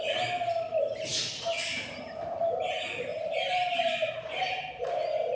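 Budgerigar chicks in the nest box giving raspy begging calls, repeating in a steady rhythm about once a second.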